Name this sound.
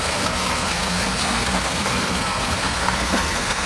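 water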